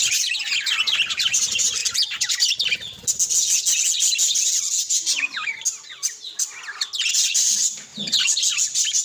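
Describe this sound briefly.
A flock of budgerigars chattering and chirping continuously, a dense run of rapid high calls that dips only briefly now and then.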